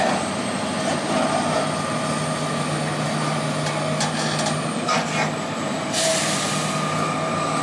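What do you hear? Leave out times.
Hitachi ZX330LC hydraulic excavator working: its diesel engine runs steadily while the hydraulics whine, the pitch dipping and rising as the boom and bucket move under load, with scattered knocks from the bucket and soil.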